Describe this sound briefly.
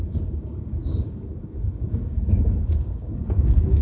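Road and engine noise heard inside a moving Mercedes-Benz car: a steady low rumble from the tyres and engine, with occasional small clicks and ticks from the cabin.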